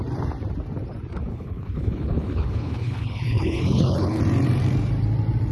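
Quad bike (ATV) engine running as it is ridden over sand dunes, getting a little louder about halfway through.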